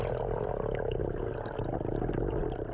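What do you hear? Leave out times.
Underwater rush and gurgle of water around the camera.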